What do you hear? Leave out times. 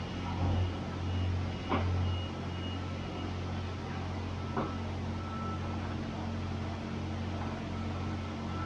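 Steady low machine hum of the self-serve car wash equipment while the foam brush is running, with soft scrubbing of the brush on the car's paint.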